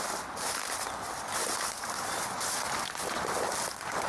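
Footsteps crunching through dry, dead grass and brush, at a steady walking pace of about one step a second, with crackles and rustling of stems.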